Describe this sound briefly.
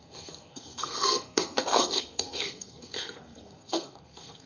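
Metal spatula scraping and clinking against a metal kadhai in irregular strokes as poha (flattened rice) is stirred and mixed.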